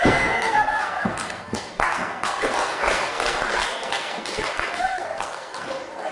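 Theatre audience bursting into loud laughter at an onstage pratfall, with scattered clapping joining in from about two seconds in.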